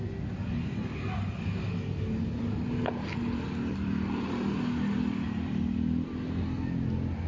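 Honda ADV scooter's engine running as it is ridden slowly past close by, loudest midway and dropping away near the end. About three seconds in there is one brief sharp click.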